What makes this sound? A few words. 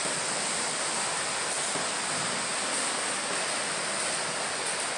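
background noise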